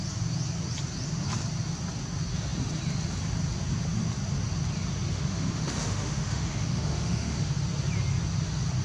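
Outdoor background: a steady low rumble under a steady high-pitched drone, with a few faint short chirps and a couple of soft clicks.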